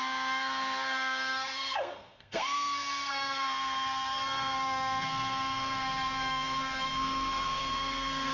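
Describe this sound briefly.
Handheld air grinder on a coiled air hose, running at high speed with a steady high whine, held against the lower edge of the front bumper.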